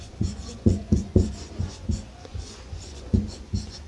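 Marker pen writing on a whiteboard: a string of short, irregular strokes, busy in the first second and a half and again near the end, with a lull in between.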